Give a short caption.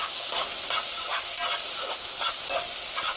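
A utensil stirring and scraping food in a pan, with irregular clicks and scrapes over a steady sizzle.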